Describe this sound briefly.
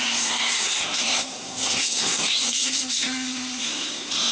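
Hoover Galaxy SC228 cylinder vacuum cleaner running.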